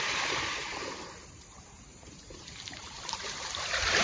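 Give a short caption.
Sea waves washing in faintly.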